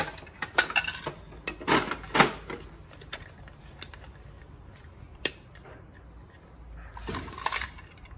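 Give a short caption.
Hard plastic parts of a Bruder toy garbage truck being handled, clicking and knocking irregularly, some single and some in quick clusters of clatter.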